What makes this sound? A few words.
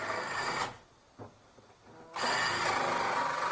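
drill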